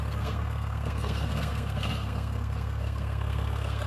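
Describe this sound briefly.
Swaraj 855 FE 4WD tractor's three-cylinder diesel engine running steadily under load, a constant low drone, as it pulls a PTO-driven rotavator tilling dry soil.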